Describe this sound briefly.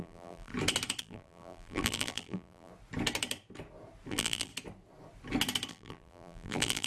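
Ratcheting pipe threader cutting a half-inch BSP thread on an aluminium bar: the pawl clicks in a short burst on each swing of the handle.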